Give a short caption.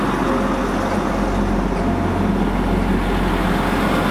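Class 175 diesel multiple unit running slowly along the platform close by, its underfloor diesel engines and transmission giving a loud, steady hum with a thin whine above it.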